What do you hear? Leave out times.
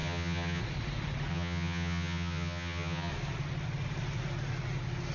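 Boat engine running with a steady low drone, over the rush of water and wind.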